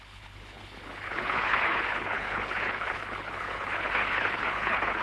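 Heavy rain hissing, swelling up about a second in and then holding steady.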